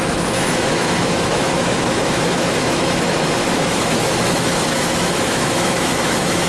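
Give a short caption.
Matsuura CUBLEX-42 mill-turn CNC machine cutting a metal part under flood coolant. A steady, dense rush of spraying coolant and cutting noise, with a steady whine running through it.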